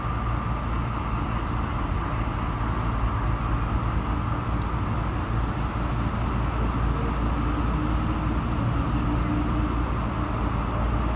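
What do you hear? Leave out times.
BDŽ Class 75 Henschel narrow-gauge diesel locomotive running with a steady low drone as it moves its train slowly toward the listener.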